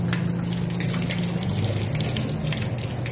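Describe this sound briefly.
Water overflowing from under the lid of a basement sewage ejector tank, running down its sides and splashing into the standing water on the flooded floor, with a steady low hum beneath it. The ejector pit is overflowing and flooding the basement.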